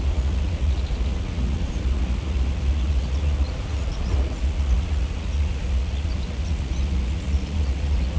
Niévroz, High Voltage Pylons
and a few flies around.
Niévroz, France